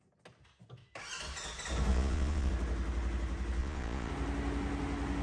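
Polaris Ranger XP 1000's twin-cylinder engine started with the key: a few faint clicks, a short crank about a second in, then it catches about two seconds in and settles into a steady idle. A steady hum joins about four seconds in.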